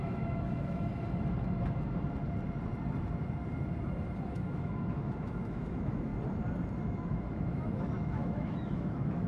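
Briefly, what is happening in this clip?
A train crossing a steel truss railway bridge close by, with a low rumble under a steady whine of several tones.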